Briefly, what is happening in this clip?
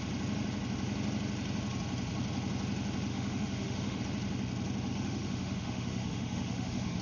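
1970 Chevy LT1 350 small-block V8 running on an engine stand through short open exhaust pipes, holding a steady fast idle.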